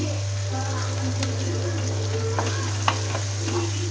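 Onions, tomatoes and chillies sizzling in oil in a non-stick wok as a wooden spatula stirs and scrapes them, with two sharp taps of the spatula on the pan, about a second and a half and two and a half seconds in. A steady low hum runs underneath.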